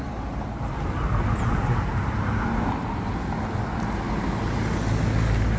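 City street traffic: a steady rumble of cars passing on the road, growing a little louder toward the end.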